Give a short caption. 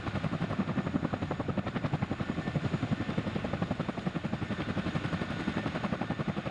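Boeing CH-147F Chinook twin-engine, tandem-rotor helicopter running at close range: the steady, rapid beat of its two rotors over a thin, high turbine whine.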